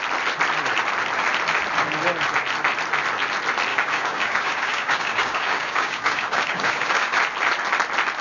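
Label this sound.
applause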